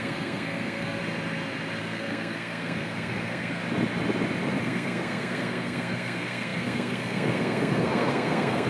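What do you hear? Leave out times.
Honda scooter engine pulling away from a standstill.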